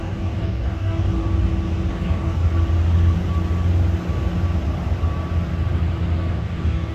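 A vehicle running with a steady, loud low rumble and a steady hum, with a faint high beep repeating on and off.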